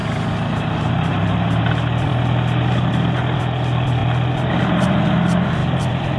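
Engines of small homemade garden tractors running steadily under load. One engine note rises for a while about four and a half seconds in. The load is one tractor working to free another that has bogged down hauling a loaded trailer.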